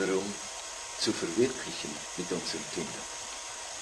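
A voice speaking a few short, quiet phrases over a steady hiss of background noise.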